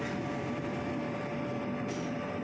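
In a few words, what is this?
forging press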